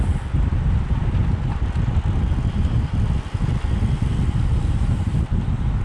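Wind buffeting the microphone: a steady low rumble that flutters constantly, with no distinct events.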